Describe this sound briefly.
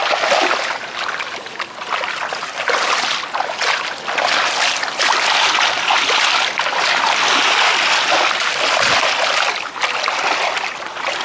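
Shallow muddy water splashing and sloshing under wading feet and groping hands, in many uneven splashes one after another.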